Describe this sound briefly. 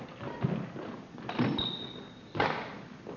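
Badminton rally.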